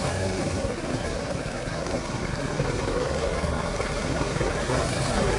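BMW GS motorcycle engine running steadily at low speed, an even hum with no revving.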